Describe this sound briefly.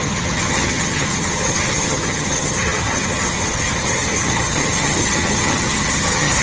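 Steady, loud rushing noise of wind buffeting the microphone over the churning wash of water between two large ships passing close alongside.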